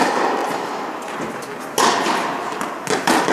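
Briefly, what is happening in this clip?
Tennis ball being struck by rackets and bouncing on the court in a rally.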